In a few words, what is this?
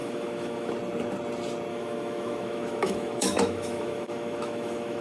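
electric motor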